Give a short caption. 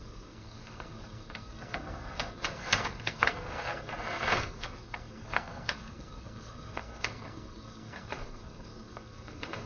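Water running and flowing steadily down a drain line, with a faint steady high tone.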